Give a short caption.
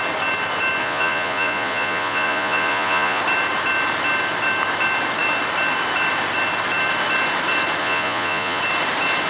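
Multi-chime air horn of a Norfolk Southern freight train's lead locomotive, a GE Dash 8-40CW, sounding long, long, short, long: the grade-crossing signal. Between the blasts the approaching diesel freight rumbles steadily.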